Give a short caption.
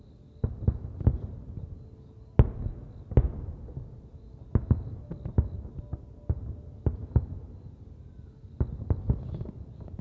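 Aerial fireworks bursting in quick, irregular succession: many deep booms, one after another, with a low rumble in between.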